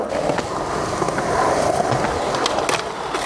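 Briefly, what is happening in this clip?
Skateboard ridden on smooth concrete: the wheels roll with a steady rumble that swells and fades as the board passes, broken by repeated sharp clacks of the tail popping and the board and trucks landing during flatground tricks.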